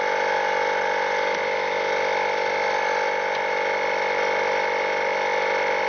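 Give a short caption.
Loud, steady mechanical drone with several fixed pitches, unchanging throughout.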